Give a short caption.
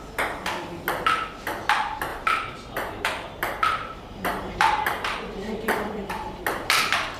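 Table tennis rally.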